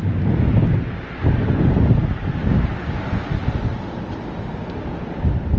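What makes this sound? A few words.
wind, car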